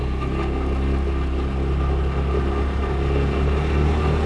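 Vespa GTS 300 Super Sport scooter's single-cylinder engine running under way, picked up close to the engine from under the seat, a steady low hum that grows slowly louder.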